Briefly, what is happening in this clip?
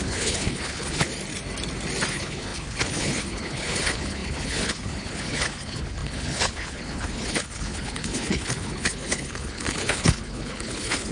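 Soontrue SZ1000 flow-pack wrapping machine running, a steady low drone with frequent sharp clicks and metallic clacks as it wraps metal door hardware in film.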